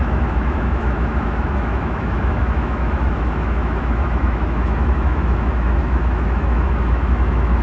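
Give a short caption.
Steady cabin noise of an Airbus A330-300 in flight: an even rush of engine and airflow noise over a strong low rumble.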